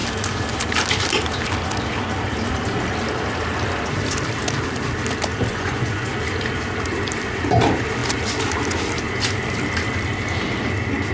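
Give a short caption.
Water running from a bathroom tap into a sink, with small splashes and clicks as a man washes his face.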